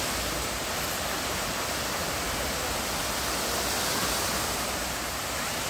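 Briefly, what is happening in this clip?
Black Sea surf breaking and washing up the shore.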